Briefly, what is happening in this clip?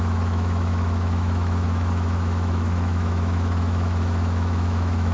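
Helicopter running steadily, a deep constant hum from rotor and engine with a faint steady higher tone above it. The level holds even throughout, with no sign of it approaching or passing.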